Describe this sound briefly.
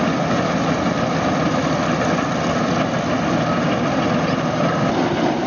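Claas Columbus combine harvester running in the field.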